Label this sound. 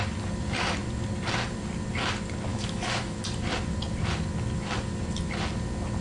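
chewing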